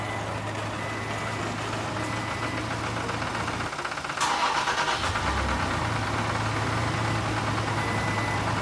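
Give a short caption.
Tractor engine idling steadily with a constant low hum.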